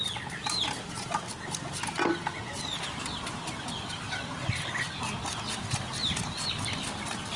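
Crisp cutting and scraping clicks as a cucumber is shredded and sliced with a metal shredder and knife, with one loud knock about one and a half seconds in. Chickens call in the background with short, high, repeated calls.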